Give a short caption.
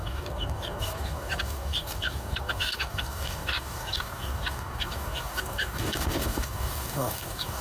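A flock of 15-week-old guinea fowl calling, many short scattered chirps over a low steady rumble.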